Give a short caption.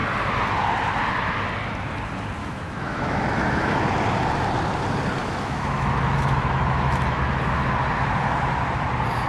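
Road traffic.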